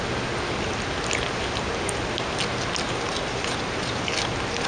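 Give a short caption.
Domestic cat chewing a blade of fresh grass.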